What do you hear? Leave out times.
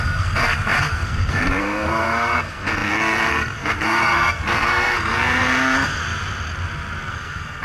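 Dirt bike engine running hard under load, its pitch climbing and dropping again and again as it is revved and shifted through the gears.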